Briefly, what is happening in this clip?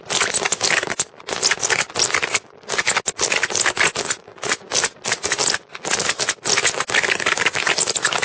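Electrical signal of a flickering neon candle-flame bulb on 120 V DC, taken across a series resistor and fed straight into an audio input: a dense, scratchy crackle that breaks off in short gaps. It plays at normal speed.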